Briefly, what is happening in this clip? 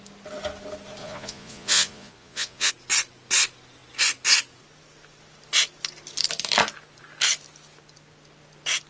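Small metal drill-gearbox parts and screws clicking and clinking as they are handled and set down.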